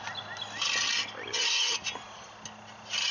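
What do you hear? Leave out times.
Sven saw, a folding bow saw, cutting shallow notches across a log in short bouts of two or three strokes with pauses between. These are the depth cuts made before the wood between them is hewn out with an axe.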